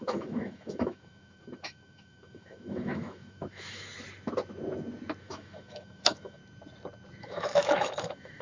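Light plastic clicks and brief rustles from a Lego Hero Factory figure and its ball launcher being handled, with one sharper click about two-thirds through as the hand works the ball at the launcher.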